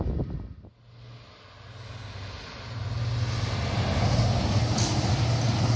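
Wind buffeting the microphone cuts off about half a second in. Then an agilis electric multiple unit approaches and passes close by: the rumble of its wheels on the rails swells to its loudest near the end, over a steady low hum.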